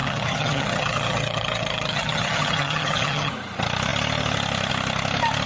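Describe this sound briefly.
A tractor's diesel engine running steadily at idle, with a low, even chug.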